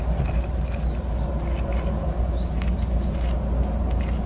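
Prairie dog chewing fresh grass blades held in its paws: a quick, irregular run of small crisp crunches.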